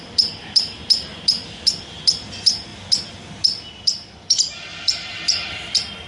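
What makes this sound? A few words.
chirping animal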